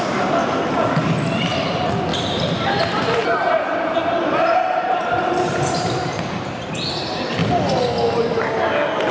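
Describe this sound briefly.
Indistinct shouts and calls from players, with the futsal ball being kicked and bouncing on the wooden floor, echoing in a large sports hall.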